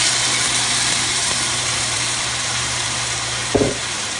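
Green tomatillo salsa poured into a hot pan of browned pork cubes, sizzling hard as it hits the pan and slowly dying down as the sauce covers the meat. A steady low hum runs underneath, and a single short knock comes near the end.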